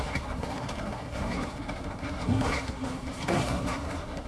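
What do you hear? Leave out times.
Inside a vehicle driving off-road: the engine runs low and steady while the cabin rattles and clatters over rough ground.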